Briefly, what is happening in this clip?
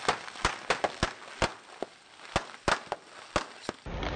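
Sealed plastic packs of kerupuk crackers bursting one after another under a car tyre: a long irregular string of sharp, loud pops ("cetak cetak cetak").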